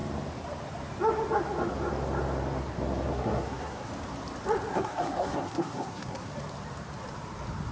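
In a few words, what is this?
dog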